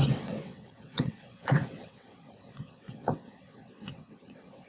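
Computer keyboard keystrokes: about seven separate clicks at an uneven pace, the loudest at the very start.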